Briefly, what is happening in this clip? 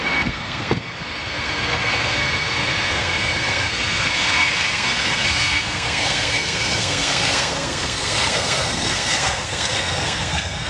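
Boeing 767's jet engines spooling up to takeoff power.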